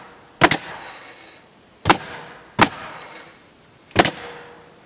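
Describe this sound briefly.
Senco pneumatic crown stapler firing staples into cedar shingles.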